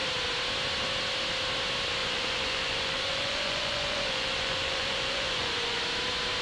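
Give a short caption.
FPV racing quadcopter's electric motors and propellers whining, heard from the onboard camera.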